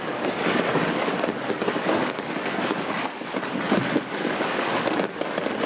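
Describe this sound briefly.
Fireworks and firecrackers going off non-stop: a dense, continuous crackle of many overlapping bangs and pops with no pause.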